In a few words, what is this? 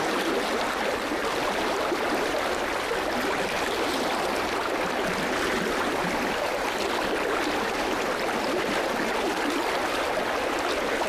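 stream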